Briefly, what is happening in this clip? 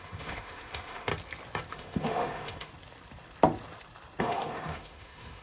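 Slotted wooden spatula stirring a thick, creamy curry sauce in a pan: wet stirring with irregular soft scrapes and taps against the pan.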